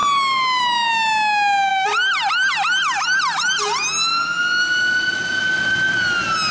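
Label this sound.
siren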